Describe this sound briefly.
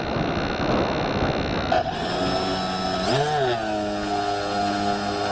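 Wind buffeting the microphone of the plane's onboard camera.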